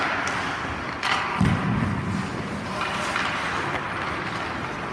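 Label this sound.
ice skates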